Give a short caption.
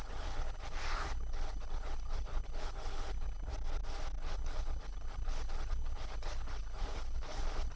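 Steady engine drone and low road rumble inside the cab of a large vehicle driving at a constant speed.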